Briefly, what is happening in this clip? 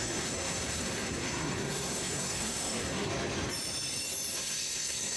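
Freight cars of a passing Norfolk Southern train, boxcars, covered hoppers and tank cars, rolling steadily by.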